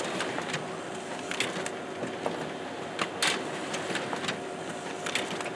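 Printer running as it prints and feeds sheets into its output tray: a steady mechanical whir with a low hum and scattered sharp clicks, stopping abruptly near the end.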